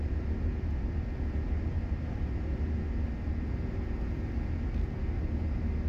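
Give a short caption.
Airbus A380's jet engines running steadily while it moves on the ground, heard inside the cabin over the wing: a deep, even rumble with a steady hum over it.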